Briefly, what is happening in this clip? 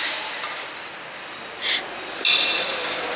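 Steel tube parts of an exercise machine frame knocking and clanking together as they are fitted by hand, with a few sharp metal clanks that ring briefly.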